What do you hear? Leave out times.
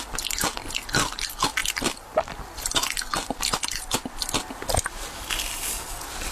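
Biting and chewing frozen matcha ice: a dense, irregular run of sharp crunches and crackles as teeth break and grind the ice.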